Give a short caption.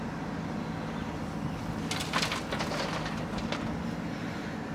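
JCB 3DX backhoe loader's diesel engine running steadily under load as the backhoe works, with scattered sharp clanks and knocks from the machine's arm and bucket.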